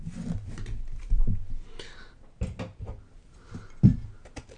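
Handling noise as trading cards are sorted on a table: a few soft knocks and thumps with light rustling between them, the loudest about one and a half seconds in.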